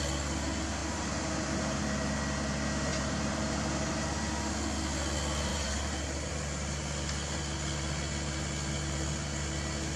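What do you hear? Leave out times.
CAT 305.5E2 mini excavator's diesel engine running steadily at working speed while it digs dirt, with a few faint clicks.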